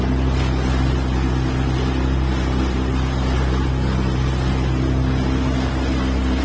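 A motorboat's engine running steadily at cruising speed, a constant low drone, with a steady rush of water along the hull.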